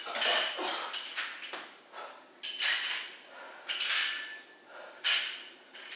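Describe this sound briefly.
Workout movement noises.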